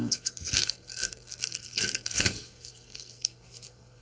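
Blue painter's tape being peeled off paper: several short ripping sounds, the loudest about two seconds in, quietening after about three seconds.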